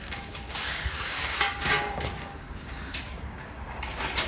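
Sheet of window tint film rustling and crinkling as it is pulled off the glass and handled, strongest in the first couple of seconds, with a few sharp clicks and light knocks, one louder near the end.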